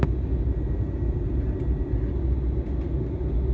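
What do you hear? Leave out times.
Steady low rumble of jet engines and rushing air inside an airliner cabin, as the plane descends toward landing. A few faint ticks sound over it.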